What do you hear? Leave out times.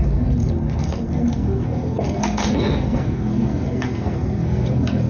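Children eating from small ceramic bowls: spoons tapping and scraping the bowls, with mouth sounds of eating.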